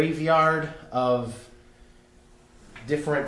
Vogue Theatre, River St., Manistee, MI, USA - Projector Booth
Tour of old projector booth, shortly before start of renovation project (theatre built in 1938). Voice of Travis Alden. Climbing ladder, sounds of old projector parts piled on floor and metal cabinets for film reels. Stereo mic (Audio-Technica, AT-822), recorded via Sony MD (MZ-NF810).
23 March 2011